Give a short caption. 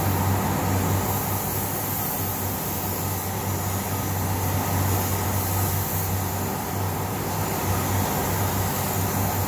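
Steady hiss of a gravity-feed spray gun spraying car paint, over a constant low hum and drone from the spray booth's air handling.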